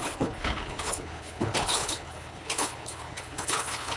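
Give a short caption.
Christmas ornaments clinking and jingling in irregular light clicks as they are taken off an artificial tree and dropped into a clear bag, over a steady low hum.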